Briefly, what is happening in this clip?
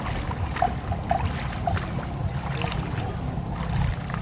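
Water splashing and sloshing as a water buffalo wades in a shallow flooded field, over a steady low rumble of wind on the microphone.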